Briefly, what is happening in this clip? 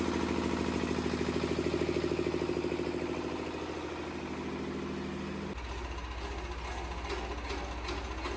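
Small single-cylinder stationary diesel engine running steadily.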